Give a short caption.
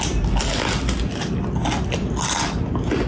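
Crispy deep-fried pork chicharon being bitten and chewed.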